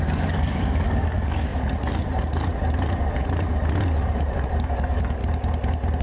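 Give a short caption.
Harley-Davidson Sportster XL883's 883 cc V-twin engine running steadily, with a regular low firing beat throughout.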